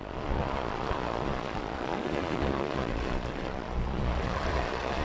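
Strong wind buffeting the microphone over the wash of the sea: a steady rushing noise with a low rumble.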